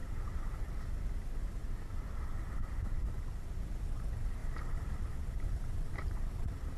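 Steady low wind rumble on the microphone over choppy lake water sloshing around a man wading chest-deep, with a few faint splashes.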